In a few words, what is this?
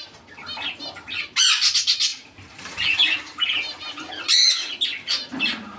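parrot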